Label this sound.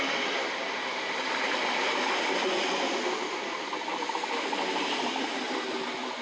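train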